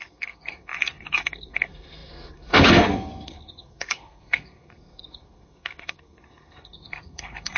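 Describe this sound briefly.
Clicks and clinks of tools and metal parts being handled.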